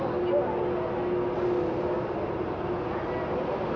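Steady electrical hum from a Santiago Metro NS-74 train standing at the platform, easing off about halfway through, under the chatter of passengers crowding the platform.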